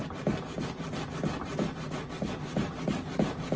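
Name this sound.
potato grater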